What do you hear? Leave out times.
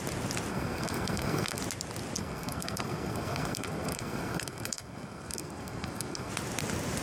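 Wood campfire crackling, with sharp irregular pops and snaps.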